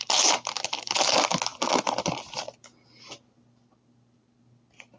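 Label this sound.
card pack wrapper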